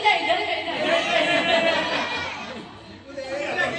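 People talking and chattering, with a voice amplified through a microphone in a hall.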